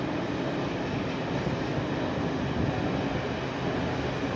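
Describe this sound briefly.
Locomotive-hauled passenger train rolling past: a steady rumble of steel wheels on rail.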